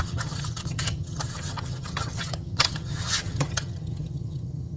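Thin vellum paper stickers rustling and ticking as a handful is shuffled through and single sheets are laid down on paper. The short, irregular rustles thin out near the end, over a steady low hum.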